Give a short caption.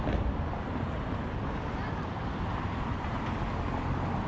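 Steady city street noise heard from a moving bicycle: car traffic passing through intersections, with wind on the microphone.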